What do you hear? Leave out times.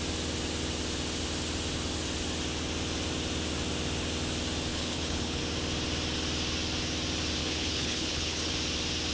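Steady hiss of rushing air in a spray-painting booth.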